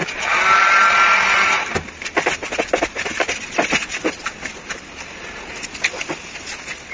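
Carbon-fibre vinyl wrap film being rubbed and pressed down by hand on a car roof: a rubbing sound lasting about a second and a half, then a few sharp clicks and taps.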